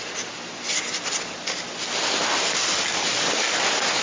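Handling noise of a power bank being moved by hand: a few faint light clicks, then about two seconds of scratchy rubbing and rustling.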